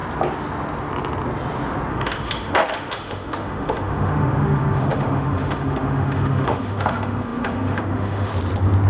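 A crinkly foil protective bag over a scooter's front fender rustling as it is handled, with a few light clicks and knocks of parts being moved, over a steady low hum.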